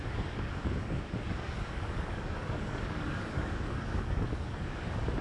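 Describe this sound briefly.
Wind buffeting the microphone over the steady rumble of a car driving up a steep mountain road.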